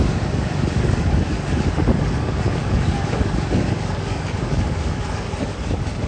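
Steady low rumble of vehicles on the move: engine and road noise following close behind a driving Ashok Leyland Ecomet Star truck, with wind buffeting the microphone.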